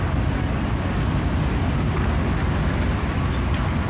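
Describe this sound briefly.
Diesel-electric freight locomotives approaching slowly: a steady, low engine rumble.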